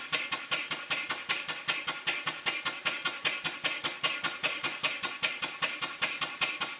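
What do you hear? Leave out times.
Small vertical steam engine running on compressed air: a fast, even beat of exhaust puffs over a hiss.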